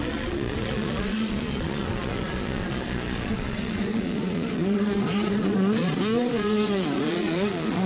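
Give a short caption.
Onboard sound of a motocross bike in the 85cc class being ridden hard in a race. The engine revs up and down constantly as the throttle opens and closes through the corners and straights.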